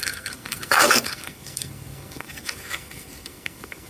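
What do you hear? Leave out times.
Small plastic slime tubs being handled and opened by hand: a run of quick clicks and several short rasping, tearing-like sounds as lids are pulled and twisted off.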